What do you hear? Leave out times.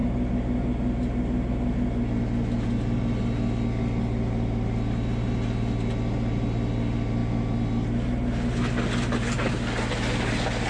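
Komatsu PC16 mini excavator's diesel engine running steadily.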